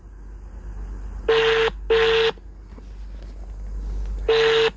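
Telephone ringback tone of an outgoing call, played through a phone's loudspeaker: a double ring of two short identical tones about 1.3 s in, and the next double ring starting near the end, about three seconds later.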